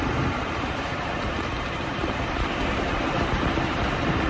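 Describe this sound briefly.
Mercedes-Benz 1417 truck's freshly overhauled diesel engine running steadily as the truck drives along, heard inside the cab together with road and cab noise.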